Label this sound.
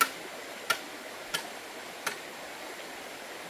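bamboo knocking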